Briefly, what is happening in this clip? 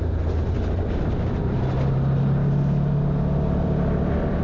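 Side-by-side off-road vehicle's engine running while driving a rough dirt trail, its note going up and down with the throttle, with a few short knocks and rattles.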